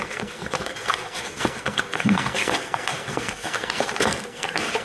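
Cardboard gift box being handled and pressed shut, with irregular small clicks, rustles and scrapes from its flaps and insert. The lid no longer closes properly.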